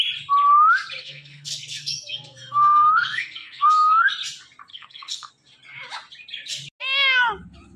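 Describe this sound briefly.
Ringneck parrots chirping and squawking, with a series of about ten short whistled calls that each slide sharply upward.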